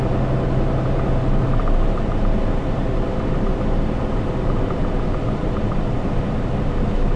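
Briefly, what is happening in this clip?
Cab noise of a 2013 Ram 3500 pickup on the move: its 6.7-litre Cummins inline-six turbo diesel running under steady road and tyre noise, heard from inside the cab.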